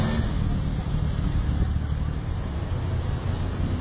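Outdoor street noise: a vehicle engine running, with wind buffeting the microphone.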